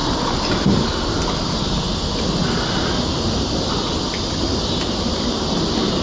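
Insects droning steadily in a high, even band over a broad rushing hiss, with a single sharp click about half a second in.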